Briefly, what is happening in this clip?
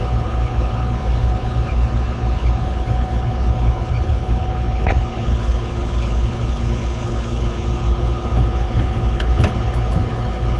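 A small USB micro fan running steadily: a low rumble of moving air with a thin, even whine.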